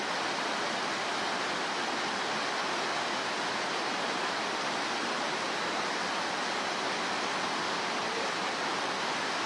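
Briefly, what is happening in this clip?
Floodwater from a steep gully gushing out of a stone-walled opening over a concrete channel edge onto rocks: a loud, steady rush of water.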